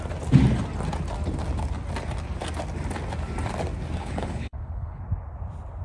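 A racehorse's hooves walking on gravel, a run of crunching steps with one louder thump about half a second in. The sound cuts off suddenly about four and a half seconds in and gives way to a fainter, duller steady outdoor noise.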